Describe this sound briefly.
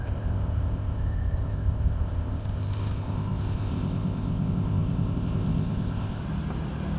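Distant city traffic from the streets below.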